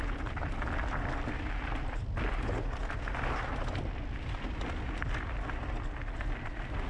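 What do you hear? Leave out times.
Mountain bike ridden fast over a rough dirt trail, heard from a camera on the bike or rider: a steady, loud wind rumble on the microphone, with tyre noise and frequent knocks and rattles from the bike over bumps.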